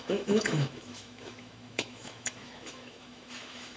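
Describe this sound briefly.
Eating at a table: a few light clicks and taps of a utensil on a food container.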